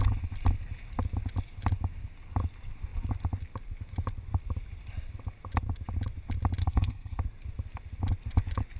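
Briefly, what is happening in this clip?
Mountain bike riding fast down a rough dirt and rock trail: low wind rumble on the microphone with constant irregular rattling and knocking as the bike jolts over the ground.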